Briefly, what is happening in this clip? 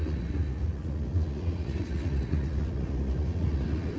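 A BNSF mixed freight train's cars (covered hoppers, gondolas and tank cars) rolling past close by.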